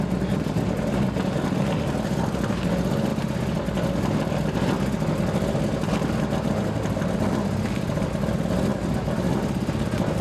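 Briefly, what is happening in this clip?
Mitsubishi Lancer Evolution IX rally car's turbocharged four-cylinder engine idling steadily at low speed, with people talking in the background.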